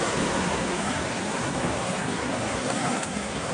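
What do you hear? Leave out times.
Sea surf breaking and washing among shoreline rocks: a loud, steady rush of water that swells and eases a little.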